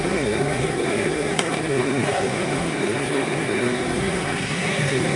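Mori Seiki NT 4300 DCG turning and milling center running with its spindle turning a chucked workpiece: a steady machine hum with several constant tones, and one sharp click about one and a half seconds in.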